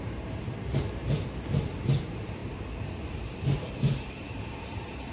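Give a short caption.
Train passing through the station.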